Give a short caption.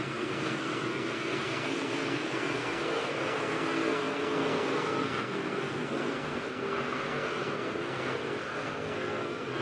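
Dirt late model race cars running laps on a dirt oval, their V8 engines making a steady, continuous sound with no single pass standing out.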